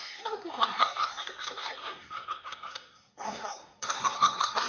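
A baby laughing in hearty belly laughs, one quick burst after another, breaking off briefly just past three seconds in and then laughing again.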